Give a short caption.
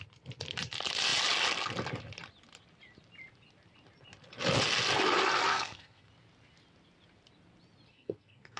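Boiled water and cooked river snails tipped out of a clay pot onto wet ground.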